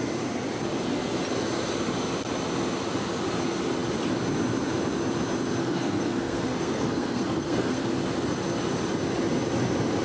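Air blower feeding a brake-drum coal forge, a steady rushing noise with a low hum and a thin high whine, as the fire is blown hot to bring a piece of steel up to forging heat.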